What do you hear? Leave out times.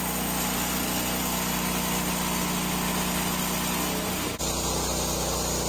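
Woodland Mills HM126 portable bandsaw mill's gas engine running steadily while the saw head is pushed through a log.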